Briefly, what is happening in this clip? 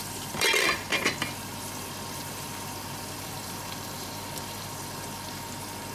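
Sliced onions and whole spices frying in vegetable oil in an aluminium pot: a steady sizzle.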